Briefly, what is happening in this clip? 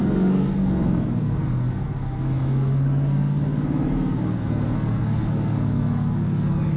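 Straight-piped Dodge Challenger R/T's V8 exhaust heard from inside the cabin as the manual car is driven.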